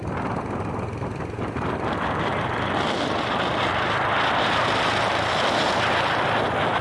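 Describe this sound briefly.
Motorcycle riding along at steady speed, engine running under a rush of wind over the microphone.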